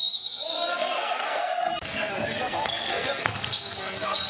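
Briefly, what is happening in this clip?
A basketball bouncing on a hardwood gym floor, in a large, echoing hall, with players' voices over it.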